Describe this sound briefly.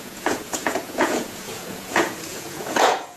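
Irregular clicks, taps and knocks of hands and a screwdriver working on the plastic housing of a Singer Promise 1408 sewing machine as its screws are refitted and tightened. The knocks come singly and in short clusters, a few of them sharper and louder than the rest.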